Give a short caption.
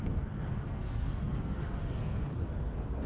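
Wind rushing over the microphone of a skydiver's camera: a loud, steady, low rumble of air noise with no distinct tones.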